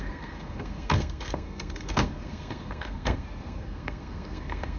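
Hard plastic clicks and knocks as the Tata Altroz's plastic top cover panel over the headlamp is flexed and pried up by hand, with three louder knocks about a second apart and smaller ticks between.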